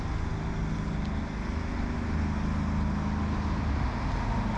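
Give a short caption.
An engine running steadily, a low hum over general street noise.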